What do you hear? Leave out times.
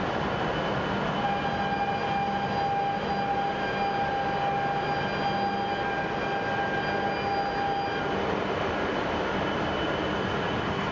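Train running, with continuous steady rail and running noise.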